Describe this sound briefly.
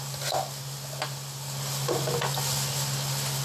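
Kitchen knife chopping carrot on a cutting board: single sharp knocks of the blade hitting the board at irregular intervals, about ten in all, over a steady low hum.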